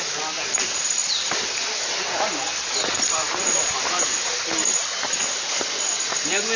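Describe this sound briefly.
Indistinct chatter of a group of walkers, with scattered footsteps and short clicks on the path.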